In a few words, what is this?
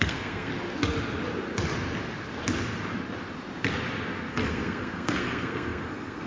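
basketball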